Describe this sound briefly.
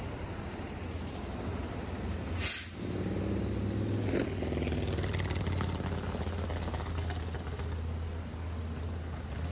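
City street traffic.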